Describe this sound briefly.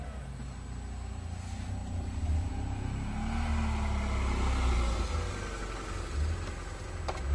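Lada Niva's four-cylinder engine revving up and down as the stuck car tries to drive out of deep mud ruts, its wheels spinning in the mud.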